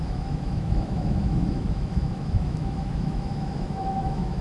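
A faint, distant siren holding one steady tone that swells slightly near the end, over the steady chirring of crickets and a low rumbling noise.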